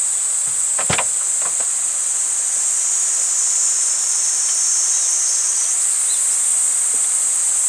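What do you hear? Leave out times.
Summer insects chirring steadily in a high-pitched drone, with a few light knocks and clicks as sunshades are fitted to the car windows.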